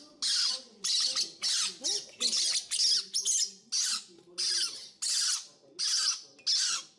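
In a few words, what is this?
parrot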